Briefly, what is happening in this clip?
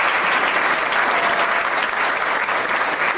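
A roomful of people applauding.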